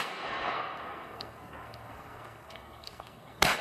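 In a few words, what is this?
shotgun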